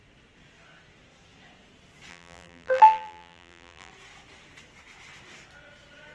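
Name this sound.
click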